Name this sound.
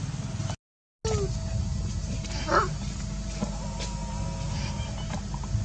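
ambience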